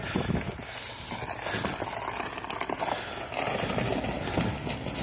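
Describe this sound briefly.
KamAZ truck's diesel engine running as it crawls slowly, its tyres churning through slush and water on a flooded ice crossing.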